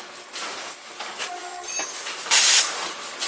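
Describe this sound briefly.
Automatic folding mask machine running with a steady mechanical clatter.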